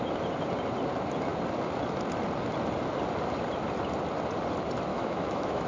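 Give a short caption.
Steady rainfall: a dense, even hiss of falling rain with fine ticks of single drops, unchanging throughout.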